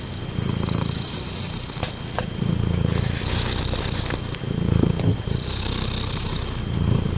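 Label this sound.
cat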